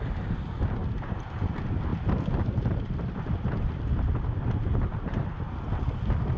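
Wind buffeting the microphone: a loud, steady low rumble and rush that swells and dips slightly with the gusts.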